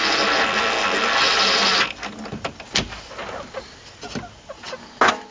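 Cordless drill running steadily for about two seconds while driving a screw to fix an aluminium channel gutter, then two sharp knocks about two seconds apart.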